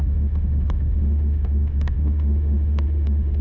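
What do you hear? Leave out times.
Heavy rain.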